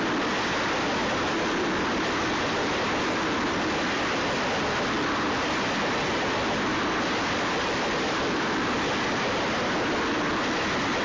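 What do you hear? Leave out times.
Tank cars of a freight train rolling past, with a loud, steady noise of steel wheels on rail.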